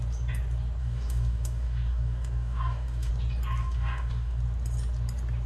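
Metal fork and spoon clicking and scraping as they spread open soft grilled eggplant on a plastic tray: scattered sharp clicks over a steady low hum, with a few short high squeaks about halfway through.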